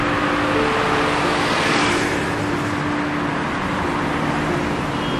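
Steady road traffic: motorbikes and cars driving past on a city roadway, engines and tyres running continuously.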